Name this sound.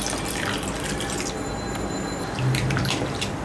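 pouring liquid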